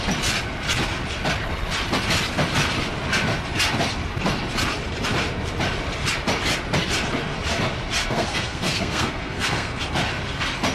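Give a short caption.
A train of IIA-D biomass bogie hopper wagons rolls past close by, its wheels clicking steadily over the rail joints with a continuous rumble.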